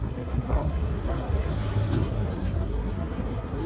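Indistinct voices of several people talking, over a steady low rumble of outdoor background noise.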